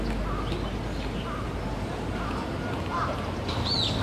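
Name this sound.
bird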